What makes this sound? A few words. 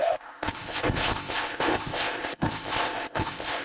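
rifle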